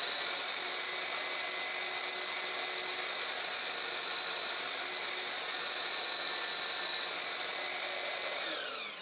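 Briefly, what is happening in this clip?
Belt sander running steadily with a whine, a piano hammerhead held against the belt to take off weight.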